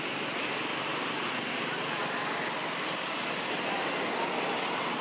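Steady outdoor background noise: an even rushing hiss with no single sound standing out.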